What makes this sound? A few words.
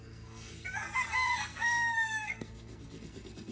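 rooster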